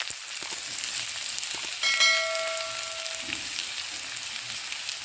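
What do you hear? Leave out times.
Sliced onions sizzling as they start to fry in hot mustard oil in a kadai.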